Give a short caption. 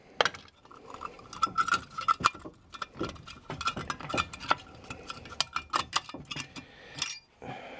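Worn brake pad being pried and worked out of a front disc-brake caliper bracket.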